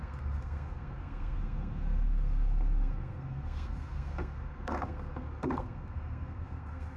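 Low rumbling of wind on the microphone, swelling for about a second partway through, with a few sharp knocks. The two loudest knocks come about four and a half and five and a half seconds in.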